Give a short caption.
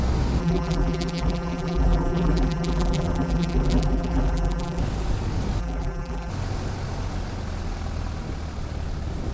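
Vehicle engine running steadily while driving, with road and wind noise on the microphone.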